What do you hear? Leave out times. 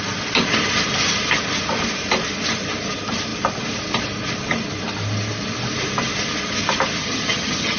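Pork in coconut-milk sauce simmering and sizzling in a wok, a steady hiss, with a few sharp clicks and knocks against the pan.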